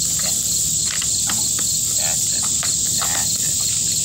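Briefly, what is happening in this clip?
Steady chorus of insects chirring, with scattered light footsteps of a person and a dog walking on pavement.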